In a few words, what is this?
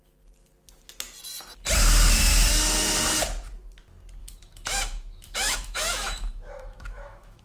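drill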